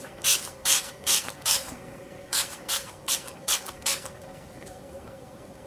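Pump-action mist bottle of makeup setting spray sprayed at the face: ten quick short hisses in two runs of five, the second run starting about two and a half seconds in.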